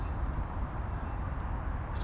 Soundscapes > Other
A morning recording from Hopwas Woods, Staffordshire. Zoom F3. Stereo. EM272Z1 Mics.
ambience, birds, field-recording, forest, nature, traffic, woodland, woods